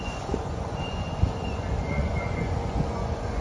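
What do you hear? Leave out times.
New York City Subway 1 train (R62A cars) at a station, with a steady rumble throughout.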